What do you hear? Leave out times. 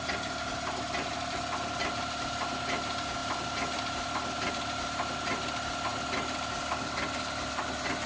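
6-inch-scale Burrell Gold Medal Tractor's compound engine running on compressed air with a steady, even beat, alongside a steady high whine.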